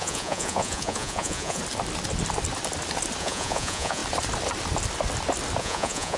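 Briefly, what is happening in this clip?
Hoofbeats of a ridden horse moving along a wet dirt trail, a continuous run of irregular clip-clop strikes, over the steady hiss of falling rain.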